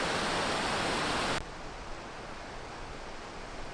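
Shallow mountain stream rushing over rocks in a steady wash of water. It cuts off abruptly about one and a half seconds in, leaving a quieter, uneven low rumble.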